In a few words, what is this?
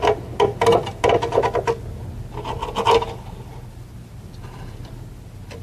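multimeter probes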